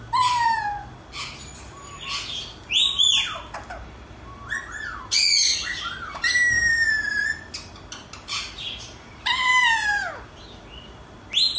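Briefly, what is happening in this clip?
Alexandrine parakeet calling in a long, irregular string of whistles, chirps and squawks, many of them whistled notes that slide downward, with short pauses between.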